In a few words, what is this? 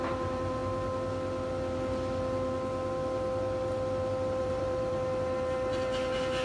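thickness planer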